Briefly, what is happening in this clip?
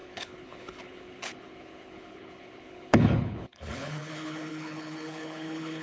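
A few small handling clicks over a quiet hum.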